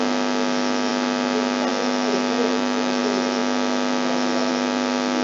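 Steady electrical mains hum, a buzzy tone with many overtones, holding level throughout.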